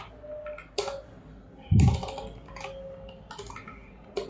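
Computer keyboard typing: a scattering of irregular keystroke clicks, with one louder, heavier stroke about two seconds in.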